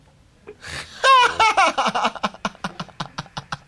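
Laughter breaking out about a second in after a brief near-quiet gap, loud at first and then running on in quick repeated ha-ha pulses.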